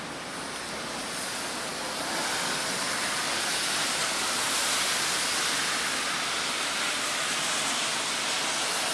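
Rubber-tyred Taipei Metro Wenhu line train running along the elevated guideway, a steady rushing hiss that grows louder about two and a half seconds in and then holds.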